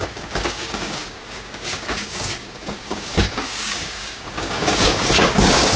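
A large cardboard shipping box being handled and turned upside down: scattered knocks and cardboard scrapes, with a louder stretch of rustling and scraping about four and a half seconds in.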